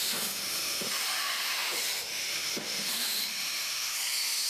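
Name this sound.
angle grinder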